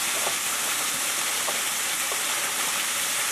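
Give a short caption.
Steady rushing of a waterfall, with a few faint taps and rustles of hands working herbs into a fish in a metal basin.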